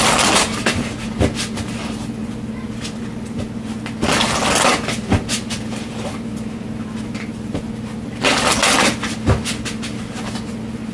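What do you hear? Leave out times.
Oracle card deck shuffled by hand.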